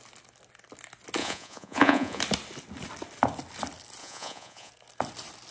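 Plastic wrapping being torn open and pulled off a hard plastic tool case, crinkling and tearing in irregular bursts, with a sharp knock a little after four and a half seconds in.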